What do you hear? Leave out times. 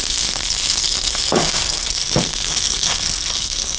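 A baking dish on a metal sheet tray is handled and set down.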